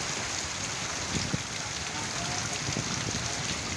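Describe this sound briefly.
Heavy rain pouring steadily onto a flooded field and the leaves around it, with a few louder drop hits now and then.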